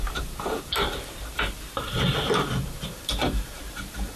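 Scattered light clicks and taps, about half a dozen at irregular intervals, as T5 LED grow light tubes are shifted by hand on a painted wooden frame.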